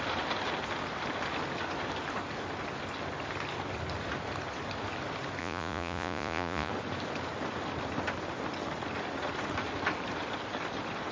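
Steady rain: an even hiss with faint, scattered drop ticks.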